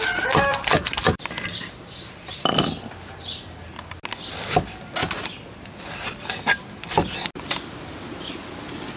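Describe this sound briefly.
Steel cleaver chopping ginger and red chillies on a wooden chopping block.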